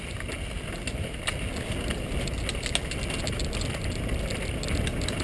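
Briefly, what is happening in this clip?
Mountain bike rolling fast down a dirt trail.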